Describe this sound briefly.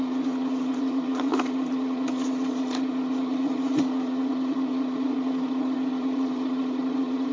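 A steady hum on one unchanging tone, with a few faint small clicks.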